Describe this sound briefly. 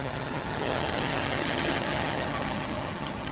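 Road traffic on a city street.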